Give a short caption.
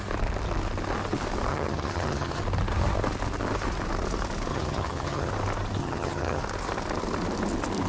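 Skis sliding and scraping over packed snow, mixed with wind buffeting the microphone.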